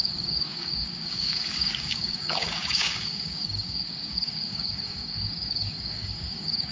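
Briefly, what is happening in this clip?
Insects trilling in a steady, high-pitched drone with a fine pulsing, over a continuous low rumble.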